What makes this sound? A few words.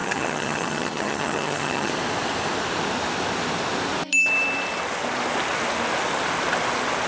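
stream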